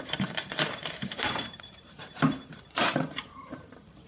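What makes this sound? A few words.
kitchen utensils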